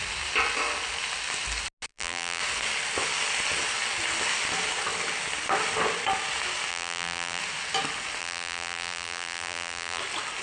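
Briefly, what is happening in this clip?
Chopped okra and tomato sizzling in a hot frying pan while a metal spatula stirs them.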